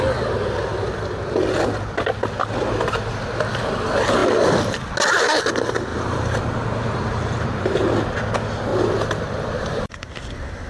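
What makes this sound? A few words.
skateboard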